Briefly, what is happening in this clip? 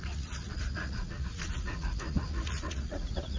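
Shiba Inu panting softly and sniffing at the ground close by, with a few faint clicks. A faint, pulsing high trill of insects runs in the background.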